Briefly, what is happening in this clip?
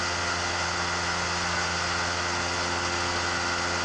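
Amphibious flex-wing microlight trike in cruising flight: its pusher engine and propeller run steadily with rushing wind.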